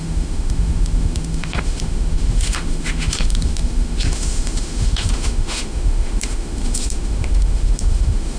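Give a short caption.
Paper backing of a vinyl decal being peeled and handled: light paper rustling with scattered small crackles and clicks as the sheets separate.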